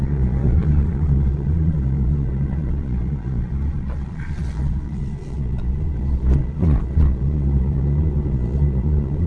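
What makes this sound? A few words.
car road noise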